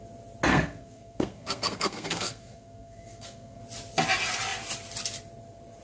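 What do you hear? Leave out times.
Baked sausage buns being lifted with a spatula and set down on a wire cooling rack: scattered scrapes and light clatter.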